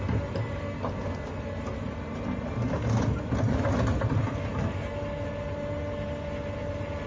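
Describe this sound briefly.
Komatsu tracked hydraulic excavator's diesel engine running steadily as it works brush and soil with its bucket.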